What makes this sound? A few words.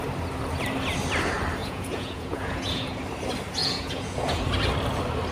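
bird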